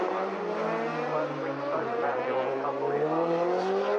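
Racing motorcycle engines running hard on the road course, more than one pitch heard at once: one sinks over the first few seconds while another climbs steadily near the end as a bike accelerates.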